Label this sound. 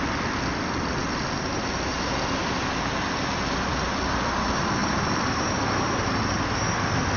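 quadcopter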